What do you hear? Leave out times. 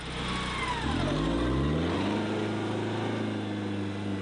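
Off-road trial buggy's engine revving hard in repeated bursts.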